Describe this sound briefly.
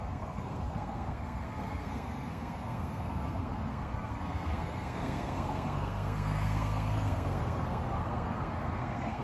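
Steady city traffic: cars and vans driving along a cobbled avenue.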